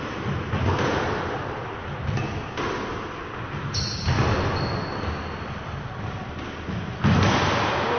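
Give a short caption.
Squash rally.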